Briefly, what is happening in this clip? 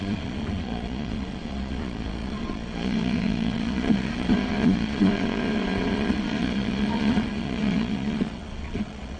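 Sony CFS-1030S radio cassette player on the AM (medium wave) band giving out a steady hum and static while the tuning knob is turned.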